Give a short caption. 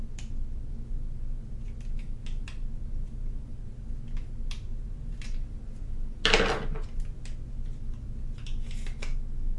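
Scattered small clicks and taps of a plastic model-locomotive body shell being handled and pressed onto its chassis.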